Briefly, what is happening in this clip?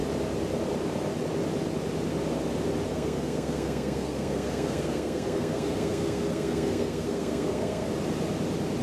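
The four Wright R-1820 Cyclone radial engines of a Boeing B-17G running, heard from inside the fuselage as a loud, steady drone.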